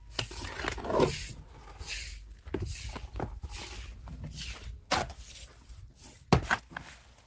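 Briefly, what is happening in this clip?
Shovel and hand tools scraping through wet cement mortar in a metal wheelbarrow, with irregular scrapes and a few sharp knocks.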